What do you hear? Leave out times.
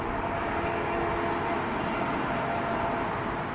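Distant Via Rail train horn sounding two long blasts, each a chord of several tones.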